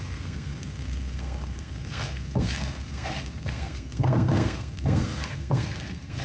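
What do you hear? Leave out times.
Whole spices dry-roasting in a nonstick pan.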